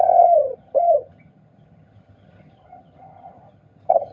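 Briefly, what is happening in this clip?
Spotted dove cooing.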